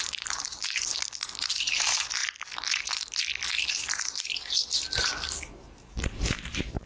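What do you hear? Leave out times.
Hands rubbing and squeezing thick facial-cleanser foam close to the microphone: wet squishing and crackling of bubbles.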